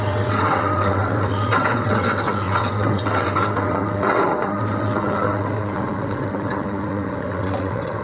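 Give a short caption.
Komatsu PC200LC-8 excavator's six-cylinder turbo diesel running steadily.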